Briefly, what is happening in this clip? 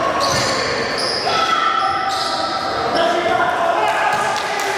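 Indoor basketball game: a basketball bouncing on the gym floor as players dribble, with voices in the echoing hall throughout.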